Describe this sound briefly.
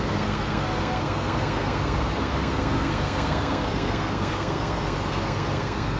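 Large diesel engine running steadily, a constant low hum.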